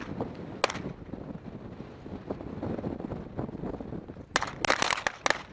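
M9 9 mm pistols firing on a range. A few shots come close together at the start and a single one follows about half a second in. A quick string of shots from several shooters runs from about four and a half seconds in.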